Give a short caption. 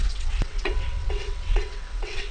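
Cashew nuts frying in ghee in a wide metal pan, with a flat spatula stirring and scraping against the pan.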